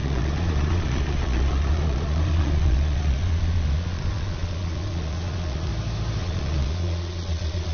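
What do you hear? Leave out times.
Heavy diesel engine of earthmoving machinery running steadily.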